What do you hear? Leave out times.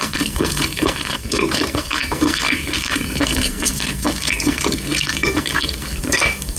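Close-miked chewing of a big mouthful of rice with spicy stir-fried small octopus (nakji bokkeum) and seasoned bean sprouts.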